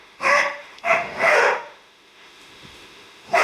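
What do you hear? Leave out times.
Rottweiler barking: nine barks in quick succession.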